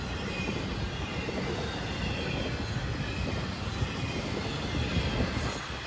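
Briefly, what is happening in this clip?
Florida East Coast Railway freight train's intermodal well cars rolling past: a steady rumble and clatter of steel wheels on rail, with faint high wheel squeal.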